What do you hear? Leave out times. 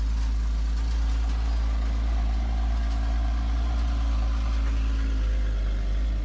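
Porsche Cayman R's 3.4-litre flat-six idling with a steady low drone as the car rolls off the transporter ramps.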